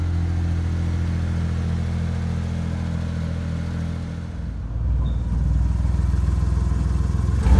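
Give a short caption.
1992 Mitsubishi Minicab kei truck's small three-cylinder engine idling steadily.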